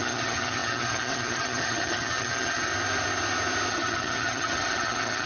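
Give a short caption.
Steady background hiss with a faint low hum, unchanging throughout.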